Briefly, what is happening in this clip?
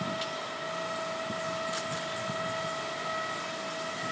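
Steady machine hum with a few high, even whining tones over a faint hiss, broken by a couple of faint clicks.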